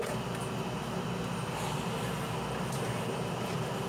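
Steady low background hum, with a few light clicks and scrapes of a spatula working cake batter out of a plastic bowl into a metal baking tin.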